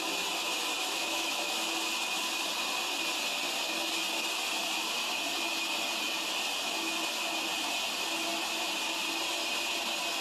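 Sawmill saw running with a steady, even hiss, strongest high in pitch.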